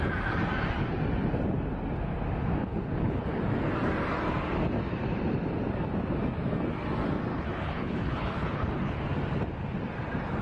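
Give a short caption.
Airbus A330-300 with Rolls-Royce Trent 700 engines at takeoff thrust: the jet rolls down the runway, lifts off and climbs away. The engine noise is steady and continuous.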